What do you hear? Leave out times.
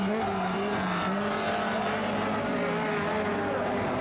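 Several autocross race-car engines revving hard and overlapping as the cars race round a dirt track, their pitch rising and falling with throttle and gear changes.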